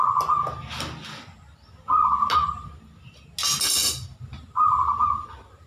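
Steel knife blade clinking: three metallic strikes, each ringing briefly, with a louder harsh scrape or clatter between the second and third.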